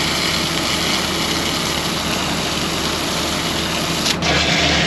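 Hot water spraying from a hose's pistol-grip nozzle onto the ice-bound steel gate track of a manure spreader wagon, a steady hiss. Under it runs a low engine hum that turns into a rhythmic throb, a few pulses a second, from about four seconds in.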